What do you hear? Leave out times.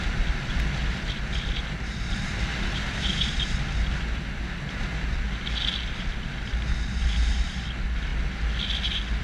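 Wind noise on a GoPro's microphone while skiing downhill.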